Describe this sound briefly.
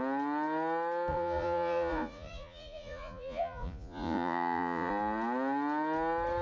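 A cow mooing.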